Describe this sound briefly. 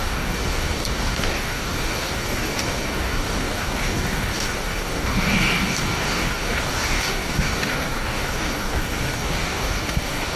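Choppy water splashing and sloshing around a sit-on-top kayak as it is paddled, with small ticks of spray and paddle splashes.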